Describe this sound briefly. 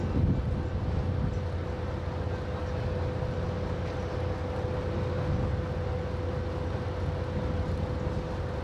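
Heavy machinery running steadily: a low engine rumble with a constant mid-pitched whine.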